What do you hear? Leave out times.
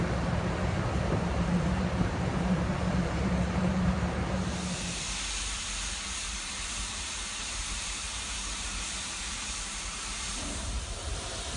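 Baldwin 0-4-0T steam tank locomotive.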